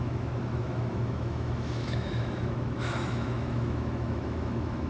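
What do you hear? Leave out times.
Steady low rumble in the background.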